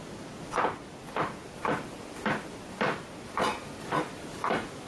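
Chef's knife slicing through salt pork and knocking on a plastic cutting board, about nine even chops at roughly two a second.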